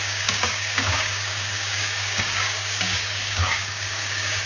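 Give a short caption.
Vegetables and chicken sizzling in a hot nonstick wok while being stir-fried with a spatula, which scrapes and knocks against the pan now and then. A steady low hum runs underneath.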